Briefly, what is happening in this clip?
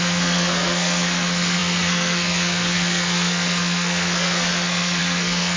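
Motor and propeller of a Thermik XXXL RC glider running at a steady pitch, heard from on board under a loud rush of airflow hiss.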